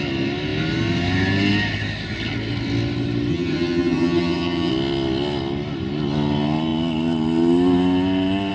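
Diesel engine of a UAM216 rail track-maintenance vehicle pulling away with a herbicide wagon, its revs dipping and climbing several times as it moves off.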